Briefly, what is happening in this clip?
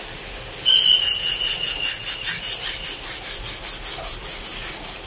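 Small paintbrush scrubbing a wet brass plate.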